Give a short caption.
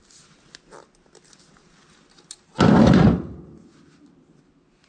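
Close handling noise of hand work on wiring: rustles and small clicks of wire strippers and wires being handled.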